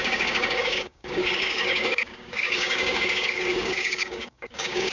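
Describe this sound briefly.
Excalibur scroll saw cutting a thick block of walnut, the blade making a steady fine rasping buzz.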